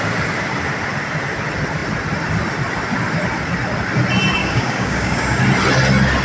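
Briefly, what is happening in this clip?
Steady road traffic noise under an elevated concrete roadway: cars, vans and a jeepney passing.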